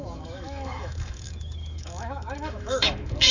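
Excited voices of several people calling out and exclaiming, rising in loudness near the end, over a steady low hum.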